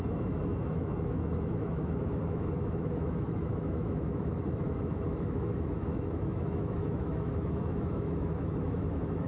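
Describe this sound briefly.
Airbus A319 jet engines and airflow droning inside the cabin by the wing, a steady loud drone with several held tones.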